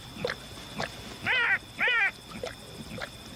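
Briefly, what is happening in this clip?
Lions feeding on a carcass: irregular wet chewing, licking and crunching.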